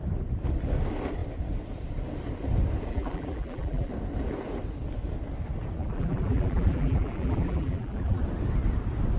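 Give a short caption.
Wind buffeting a camera microphone during a descent down a groomed ski run, a steady low rumble.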